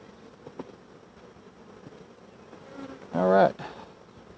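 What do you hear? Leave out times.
Honeybees buzzing around an opened hive, broken by a few knocks of wooden hive boxes and frames being handled.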